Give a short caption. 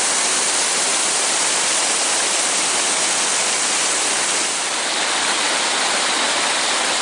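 Small waterfalls pouring over rock ledges: a loud, steady rush of falling water.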